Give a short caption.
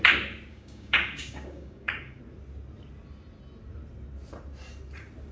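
Billiard cue striking the cue ball with a soft knock.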